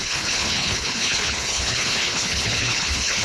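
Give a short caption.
A thin plastic glove crinkling and rustling as a hand kneads raw pork ribs and garlic in a plastic bowl, with occasional knocks of the meat against the bowl.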